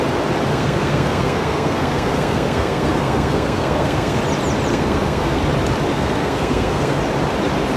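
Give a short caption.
Steady rush of a fast-flowing river running over rocks, with water spilling over a weir upstream.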